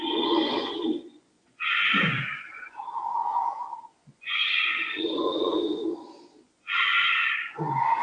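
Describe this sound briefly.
Ujjayi breathing: slow, audible in- and out-breaths drawn through a narrowed throat, about four full breaths, while holding a wheel backbend.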